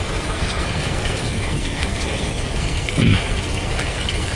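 Water trickling and running steadily through shallow water in a nearly drained koi pond, with a brief voice about three seconds in.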